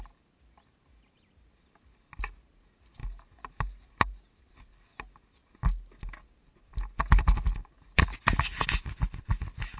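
Wind buffeting a helmet-mounted camera's microphone during a fast downhill longboard run. It comes as scattered thumps and crackles at first and builds to near-continuous buffeting from about seven seconds in, mixed with the rolling of longboard wheels on asphalt.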